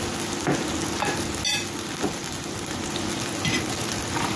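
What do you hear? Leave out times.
Chicken, tomatoes and sweet peppers sizzling steadily in a frying pan, with a wooden spoon stirring and knocking against the pan now and then.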